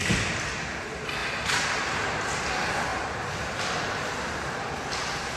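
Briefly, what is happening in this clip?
Ice hockey rink during play.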